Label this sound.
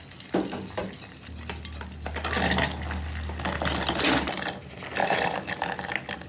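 pot and lid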